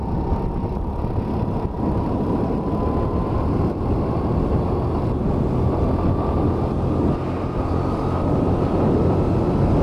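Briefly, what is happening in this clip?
Go-kart heard from onboard while racing at speed: a steady, loud motor-and-rush noise, with a faint whine that drifts slowly up and down in pitch as the kart goes through the corners.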